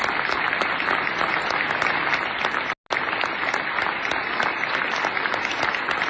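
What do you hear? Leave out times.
A large audience giving a standing ovation: sustained, dense applause of many hands clapping.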